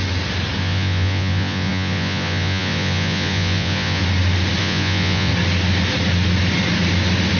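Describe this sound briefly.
Amtrak Coast Starlight pulling out behind its diesel locomotives: a deep, steady engine hum under rushing rail noise that grows louder.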